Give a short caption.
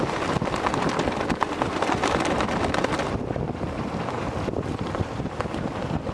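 Wind buffeting the microphone over a steady rush of water and boat noise on open water.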